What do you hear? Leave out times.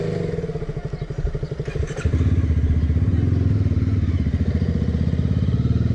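An off-road vehicle's engine running loudly under way, its pitch shifting a few times.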